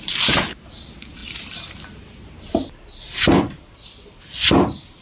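Cleaver slicing vegetables on a thick wooden chopping block: separate knocks of the blade striking the wood, one every second or so, with a weaker one among them.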